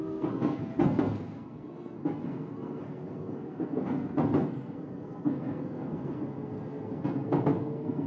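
JR West 223-0 series electric train running, heard from on board: the Hitachi IGBT-VVVF inverter and traction motors whine with steady tones that fade out about a second in and come back faintly around three and a half seconds in. Underneath is a rumble with repeated clicks from the wheels over the rail joints.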